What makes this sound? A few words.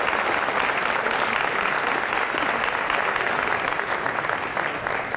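audience applause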